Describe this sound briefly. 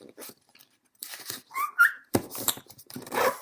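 A 6-inch sheet of kami origami paper being folded and creased on a wooden table: dry paper rustling and crinkling with scattered short scrapes.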